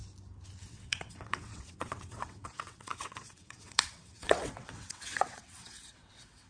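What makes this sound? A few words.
plastic packaging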